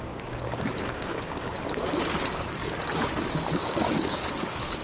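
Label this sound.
water splashing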